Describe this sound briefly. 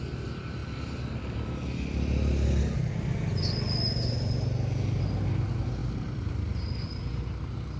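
Road vehicles running on a hill road.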